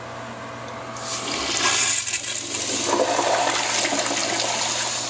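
Crane Hymont toilet flushing: a loud rush of water starts about half a second in, swells, then tapers off near the end.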